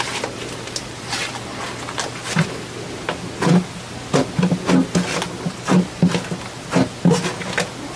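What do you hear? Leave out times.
Fingers pressing and poking thick pink slime, giving irregular small squelching pops and clicks as trapped air is squeezed out.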